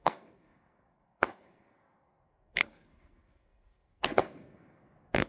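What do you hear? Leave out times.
Great Grizzly "Hammered" 200-gram, 21-shot consumer fireworks cake firing: a string of sharp bangs at uneven intervals, some in quick pairs and clusters, each dying away in a short echo.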